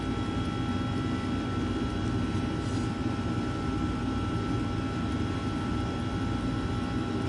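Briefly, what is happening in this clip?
Steady machinery drone of a bakery workroom's equipment, with a few constant whining tones over a low rumble and no change throughout.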